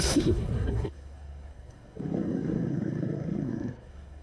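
Small Chihuahua-type dog growling: one long, low, rough growl lasting under two seconds, starting about two seconds in.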